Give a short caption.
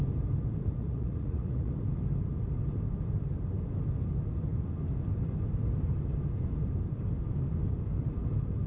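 Embraer E175's twin GE CF34 turbofans heard from inside the cabin, spooling up to takeoff thrust with a faint rising whine.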